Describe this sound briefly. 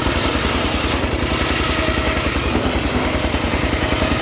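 A stationary engine runs steadily, driving a homemade circular saw.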